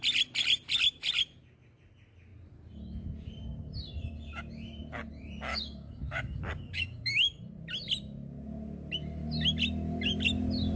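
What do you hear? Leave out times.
Javan myna calling.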